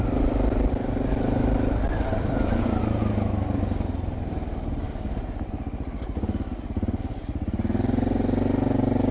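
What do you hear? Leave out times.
Motorcycle engine pulling through city traffic. The revs climb in each gear and drop back at each shift.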